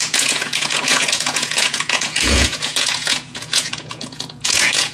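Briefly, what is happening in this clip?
Foil wrapper of a Pokémon TCG Darkness Ablaze booster pack crinkling as it is handled and opened by hand.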